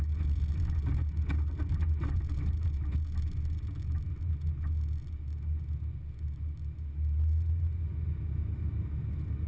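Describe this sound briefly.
Low, steady rumble of an off-road vehicle driving along a rutted dirt trail.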